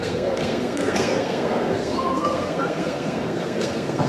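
Audience chatter in a hall: many voices murmuring together, with a few light clicks in the first second or so.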